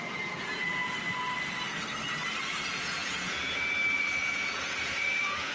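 Heavy diesel machinery running under load, an excavator working beside a stuck truck, with thin high squealing tones that waver over a steady wash of engine noise. The sound starts abruptly.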